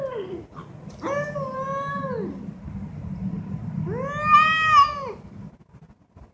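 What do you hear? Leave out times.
Two cats yowling at each other in a standoff: four long, wavering, drawn-out howls.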